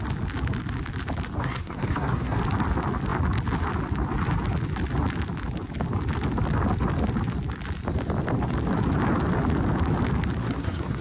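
Heavy sleet pattering steadily, with wind buffeting the microphone.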